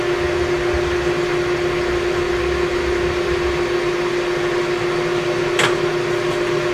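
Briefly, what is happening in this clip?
Metal lathe running steadily with a strong constant hum while rough-turning an engine valve's stem at 0.25 mm per pass.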